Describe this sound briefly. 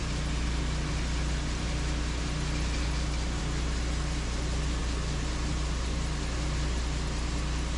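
John Deere 8530 tractor's diesel engine running at a steady speed, a constant droning hum with the grain cart's unloading auger working.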